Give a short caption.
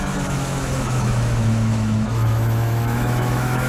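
BMW E46 race car's engine heard from inside the cockpit at full throttle on track, revs climbing and dropping back with each upshift.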